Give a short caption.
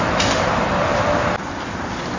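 A TTC articulated streetcar passing close on curved track, its wheels clicking sharply over the rail joints and switches under a steady whine.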